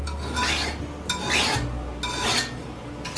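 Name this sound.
file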